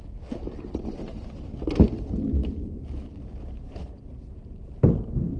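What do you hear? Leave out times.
Knocks and rustling from gear being handled in a plastic sit-on-top kayak, echoing inside a concrete sewer pipe.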